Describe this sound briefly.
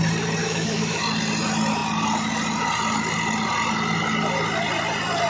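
Tractor diesel engines, a John Deere 5045D and a Massey Ferguson 246, running hard as they drive through deep paddy-field mud.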